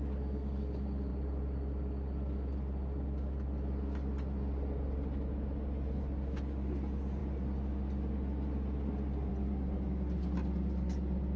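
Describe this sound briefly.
Scania truck's diesel engine running steadily, heard inside the cab while driving, its pitch slowly rising and falling with engine speed. A few faint clicks sound now and then over the drone.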